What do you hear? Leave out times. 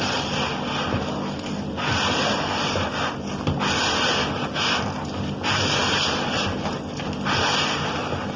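Hand kneading a shaggy, floury yeast dough in a plastic bowl.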